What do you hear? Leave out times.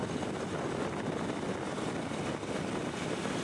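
Steady rushing noise aboard a sailboat underway.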